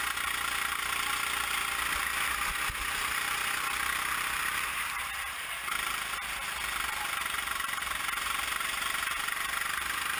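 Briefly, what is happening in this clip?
Sodikart RT8 rental kart's four-stroke engine heard onboard at racing speed, its pitch rising along the straights and falling as the driver lifts off for corners.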